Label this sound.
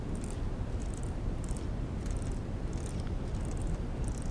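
toy gearbox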